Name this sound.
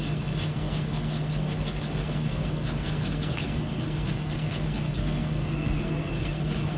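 pencil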